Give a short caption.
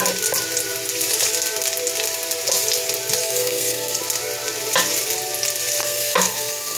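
Whole garlic cloves sizzling in hot oil in a cast-iron skillet while a wooden spoon stirs them, knocking and scraping against the pan.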